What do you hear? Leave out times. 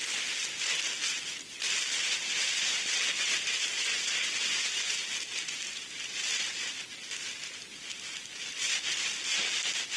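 A large plastic sack crinkling and rustling as it is gripped, twisted shut and handled.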